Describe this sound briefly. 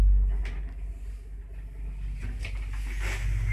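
ZUD passenger lift travelling down the shaft, heard from inside the doorless car: a steady low rumble that swells and fades.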